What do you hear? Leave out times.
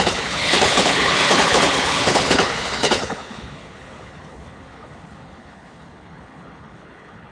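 A JR East suburban electric multiple unit approaching and passing close by.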